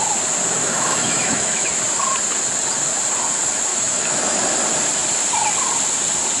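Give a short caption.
Steady high-pitched drone of insects, with short faint bird chirps scattered through.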